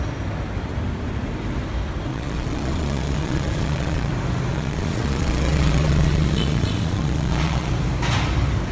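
Street traffic of motorbikes and a bus, engines running with a low hum that swells through the middle. Near the end come a few brief noise bursts, then a thin high whine.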